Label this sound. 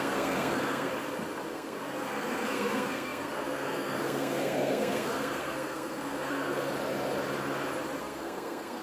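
vacuum cleaner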